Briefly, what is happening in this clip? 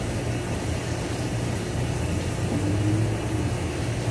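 Steady low mechanical hum with a constant hiss behind it, unchanging throughout.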